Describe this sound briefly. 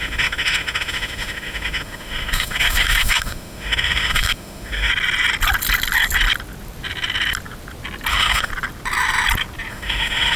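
Water rush and scraping picked up inside a Water Wolf underwater line camera towed behind a lure.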